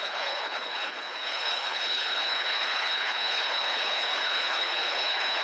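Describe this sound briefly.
Jet engines of a Boeing E-767 AWACS aircraft, its two General Electric CF6 turbofans, running as it flies past, a steady jet noise with a high whine.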